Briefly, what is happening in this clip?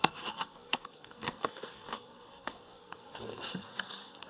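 Playing-card decks in their boxes being handled and set down on a desk mat.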